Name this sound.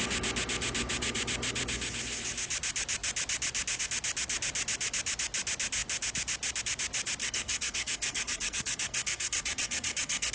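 static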